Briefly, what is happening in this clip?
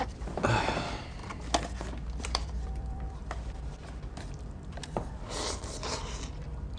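A person eating instant cup noodles with chopsticks.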